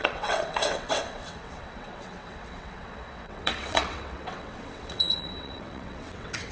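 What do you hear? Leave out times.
Plastic parts of a portable capsule/ground-coffee espresso maker handled and screwed together.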